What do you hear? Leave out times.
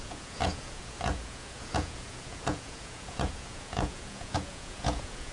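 A LEGO minifigure tapped step by step across a studded LEGO baseplate.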